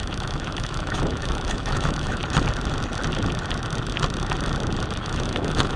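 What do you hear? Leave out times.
Bicycle riding over a rutted dirt track, heard from a camera mounted on the bike.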